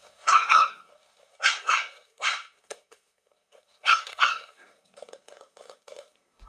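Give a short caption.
A small puppy barking in play.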